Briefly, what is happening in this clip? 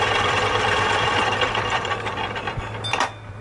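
Small metal lathe running, its faceplate spinning as a hole is bored out.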